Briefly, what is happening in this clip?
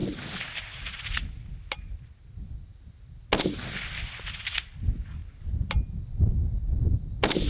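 WBP Fox AK-pattern rifle in 7.62x39 firing Wolf 124gr 8M3 hollow-point rounds slow and aimed.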